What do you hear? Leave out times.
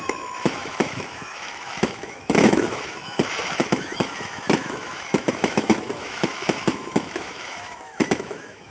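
Fireworks display.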